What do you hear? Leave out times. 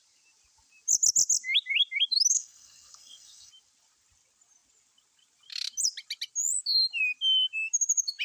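Brown-chested jungle flycatcher singing in five separate bursts of sharp, high whistled notes, several sliding down in pitch.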